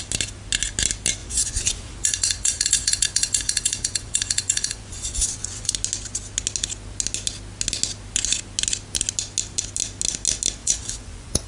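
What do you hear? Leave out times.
Fingernails tapping rapidly on an aluminium aerosol can, in quick runs of sharp clicks broken by short pauses.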